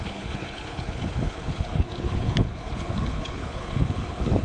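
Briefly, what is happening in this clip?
Distant jet engines of an Etihad Boeing 787 airliner running as it moves along the runway, mixed with gusty wind buffeting the microphone in a low rumble.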